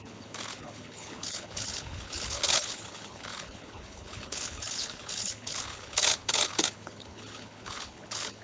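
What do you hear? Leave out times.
Camera shutters clicking in repeated short bursts.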